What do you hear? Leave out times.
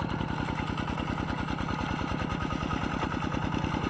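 Kubota RT120 single-cylinder diesel engine of a two-wheel walking tractor running steadily under load as the tractor works through a flooded, muddy rice paddy.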